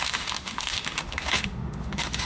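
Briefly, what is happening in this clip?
Small clear plastic bag crinkling as it is handled, in on-and-off bursts of crackly rustling.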